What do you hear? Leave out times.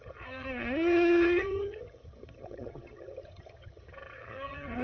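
Male humpback whale singing.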